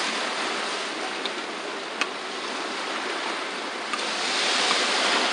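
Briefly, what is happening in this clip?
Ocean surf breaking and washing up on a sandy beach.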